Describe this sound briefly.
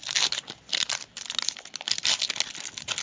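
Foil trading-card pack wrapper being torn open and crinkled. A few light clicks come first.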